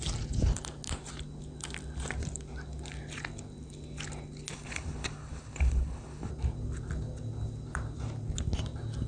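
Homemade glue slime being squeezed and stretched by hand, giving irregular sticky clicks and pops.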